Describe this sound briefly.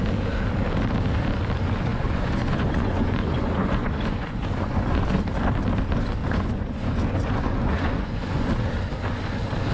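Wind buffeting the microphone of a rider-mounted camera on a cross-country mountain bike, over the steady rumble of the tyres on rough ground and many small knocks and rattles from the bike.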